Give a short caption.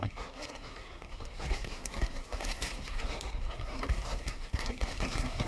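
Mountain bike descending a rocky dirt trail at speed: tyres crunching over dirt and stones, with irregular rattling knocks from the bike and a low rumble of wind on the microphone.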